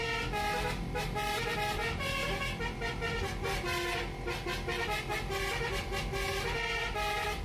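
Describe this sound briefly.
Multi-tone 'telolet' basuri horn playing a tune in short, rhythmic notes, heard from inside a moving car over the low rumble of the car and road.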